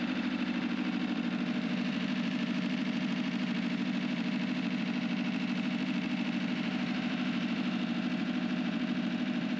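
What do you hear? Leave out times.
Massey Ferguson 265 tractor's three-cylinder Perkins diesel engine idling steadily.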